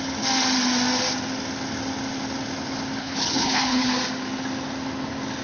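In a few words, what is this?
chaff cutter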